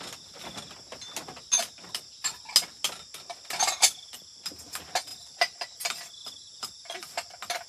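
Irregular clattering and knocking of household things being picked up and set down during tidying, with steady insect chirring behind.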